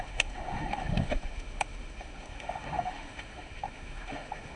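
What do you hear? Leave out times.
Underwater water movement heard through a GoPro's waterproof housing as a snorkeler swims: a steady gurgling wash with scattered sharp clicks and a few louder swells.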